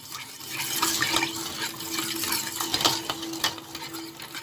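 Water with sugar cubes being stirred in a stainless steel pot: sloshing water with many small clinks. The sugar is being dissolved to make a sugar syrup.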